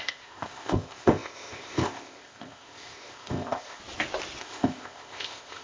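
Footsteps scuffing and knocking over loose rocks on a cave floor: about ten irregular steps and stone knocks, some with a low thud.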